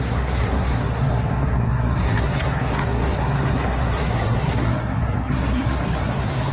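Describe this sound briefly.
1/16 scale remote-control M-113A2 model running, with a steady engine-like drone.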